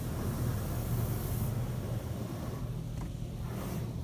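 High-pressure water jets of a LaserWash 360 touchless car wash spraying the car, heard from inside the cabin as a hiss over a steady low rumble. The hiss falls away about halfway through.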